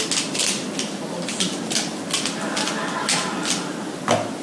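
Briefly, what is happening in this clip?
Dayan ZhanChi 3x3 speed cube being turned by hand, its plastic layers clicking in quick, irregular turns as it is scrambled.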